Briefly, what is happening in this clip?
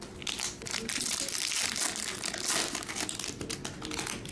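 Foil wrappers of baseball card packs crinkling and tearing as they are opened by hand. The crackling comes in irregular bursts.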